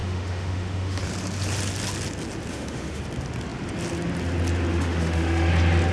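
A motor vehicle's engine running nearby: a steady low hum, louder toward the end.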